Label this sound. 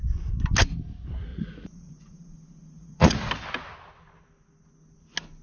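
rifle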